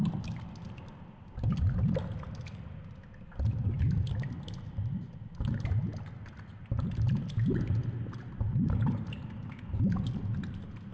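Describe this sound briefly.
Underwater sound picked up by a GoPro in its waterproof housing hanging on a fishing line.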